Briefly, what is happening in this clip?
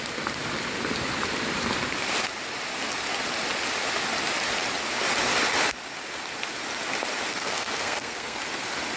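Heavy rain falling steadily, a dense hiss of drops.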